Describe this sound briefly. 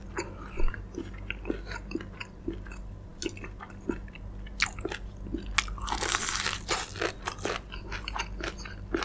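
Close-miked eating of crispy fried chicken: steady chewing with dense crackly crunches of the fried coating, and several louder stretches of crunching as fresh bites are taken.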